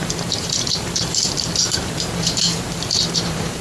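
Light clicks and rattles of a small diecast model car being handled in the fingers and set down among other models, a scatter of quick small ticks for about three seconds.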